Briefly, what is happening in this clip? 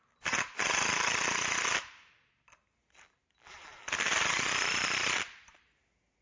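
Cordless impact driver hammering nylock nuts down onto U-bolt threads through a socket extension, in three bursts.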